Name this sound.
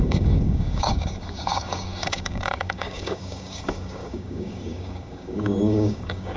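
crab trap rope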